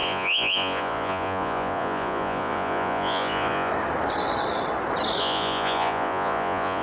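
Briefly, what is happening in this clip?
Thrush singing in short phrases. It gives three bursts of quickly repeated sharp notes, with higher squeaky and warbling notes and short pauses between them, over a faint steady outdoor background.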